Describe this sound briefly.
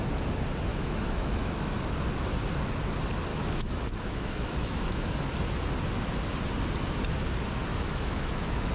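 Steady, loud rush of water from a gorge stream or waterfall.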